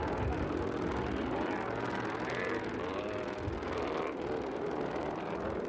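Several motocross bikes' two-stroke engines racing, their overlapping pitches rising and falling as the riders rev and shift.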